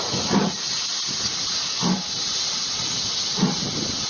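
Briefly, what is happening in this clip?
Steam locomotive getting under way: a steady hiss of steam while it stands.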